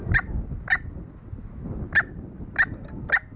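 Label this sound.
junglefowl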